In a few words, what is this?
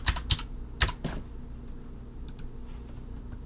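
keyboard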